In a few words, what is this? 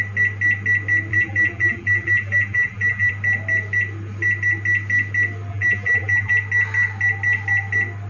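microwave beeper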